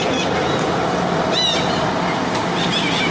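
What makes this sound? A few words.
bird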